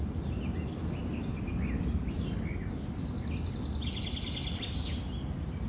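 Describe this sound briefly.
Outdoor ambience: a steady low rumble of background noise.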